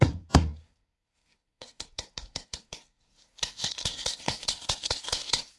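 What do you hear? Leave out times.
Thin foil wrapper crinkling and tearing as it is peeled by hand off a plastic toy-capsule lollipop, in long crackling stretches with scattered single crackles between.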